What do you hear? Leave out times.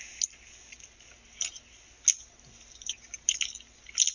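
A man biting and chewing a Burger King Philly Melt sandwich: scattered soft crunches and mouth clicks.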